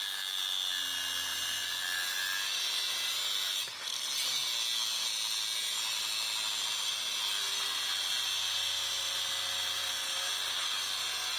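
Angle grinder with a thin cutting disc cutting through steel rebar: a loud, continuous high-pitched grinding, easing for a moment about three and a half seconds in.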